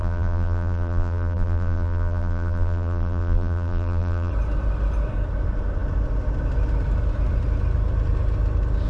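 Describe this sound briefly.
Volvo semi truck's diesel engine running steadily as the truck drives, a deep drone with a steady hum above it.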